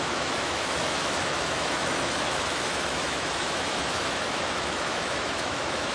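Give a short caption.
Small waves washing onto a sandy beach, a steady surf hiss.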